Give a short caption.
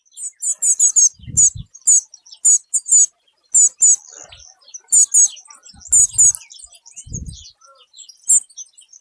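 Small wild finches calling and twittering.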